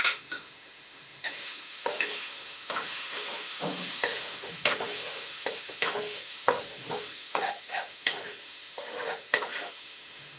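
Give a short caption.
Metal spoon stirring tomato egg curry in a metal kadai, with irregular clinks and scrapes against the pan.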